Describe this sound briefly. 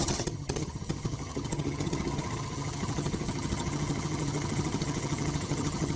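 Single-cylinder air-cooled diesel engine of a diesel-converted Royal Enfield Bullet starting up and running steadily.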